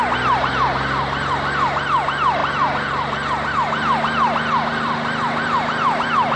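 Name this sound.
police siren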